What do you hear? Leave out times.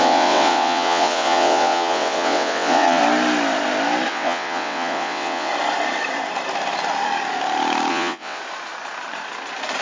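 Several enduro dirt bike engines revving up and easing off, rising and falling in pitch as the bikes pass one after another.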